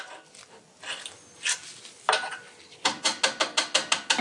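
Socket ratchet wrench clicking rapidly and evenly, about six clicks a second, for the last second and a half while a 10 mm keeper bolt on a tractor loader's pivot pin is turned. Before that, a few separate metal clicks and knocks.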